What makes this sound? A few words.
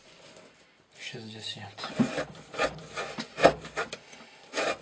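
knife whittling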